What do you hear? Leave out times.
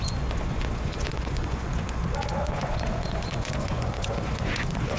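Spruce-branch campfire crackling, with sharp snaps and pops scattered irregularly throughout over a low steady rumble.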